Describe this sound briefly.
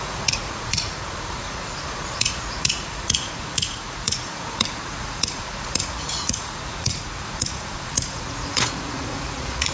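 A hammer striking a steel ground stake to drive it in and anchor an inflatable water slide's tie-down rope.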